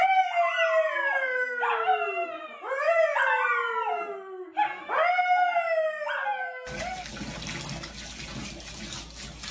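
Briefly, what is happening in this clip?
A man and a brown poodle-type dog howling together.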